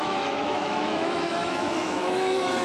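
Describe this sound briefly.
A pack of dwarf race cars at speed, their small motorcycle-derived engines running hard together. Several engine notes overlap and waver in pitch.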